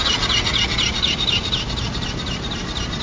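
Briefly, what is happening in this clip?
Electric motor and flapping gearbox of a radio-controlled ornithopter seagull whirring with a fine, rapid buzz as it flies overhead, the sound shifting slowly as it moves away and back.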